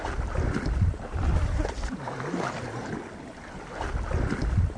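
Wind buffeting the microphone in gusts, over water lapping and sloshing around cattle wading in a pond.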